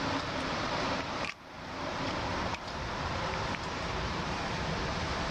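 Steady rushing background noise of an indoor shooting range, with no gunshots. It dips briefly twice, about one and a half seconds in and near the end.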